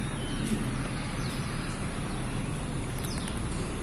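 Steady outdoor background noise with a few faint, short high bird chirps.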